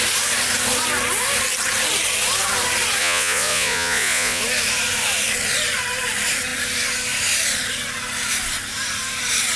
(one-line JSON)
{"title": "Field, Amners Farm, Burghfield, UK - The baling machine", "date": "2017-05-06 12:59:00", "description": "This is the sound of the baling machine, which is a massive mechanism, mounted on a trailer, attached to a tractor. It lifts up a bale of straw and then tightly wraps it in plastic; the whirring sound is of the arms stretching and wrapping plastic tightly around the bale. It is a slightly terrifying and very noisy sound, but also I imagine this device to be essential when it comes time to bale up the straw.", "latitude": "51.42", "longitude": "-1.02", "altitude": "40", "timezone": "Europe/London"}